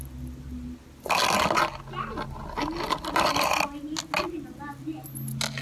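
Hands handling a metal necklace and chain close to the microphone: two bursts of rustling and clinking in the first half, then a sharp click about four seconds in.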